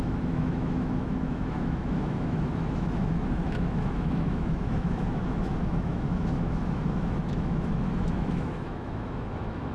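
Car driving along a road: a steady rumble of engine and road noise with a low hum, easing a little near the end.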